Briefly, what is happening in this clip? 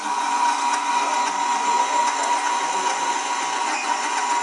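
Old MakerBot 3D printer running a print: its stepper motors whir with a steady high whine and several held tones that shift as the head moves.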